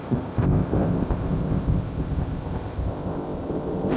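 Thunderstorm: low rolling thunder over steady rain, with a sharper crack near the end.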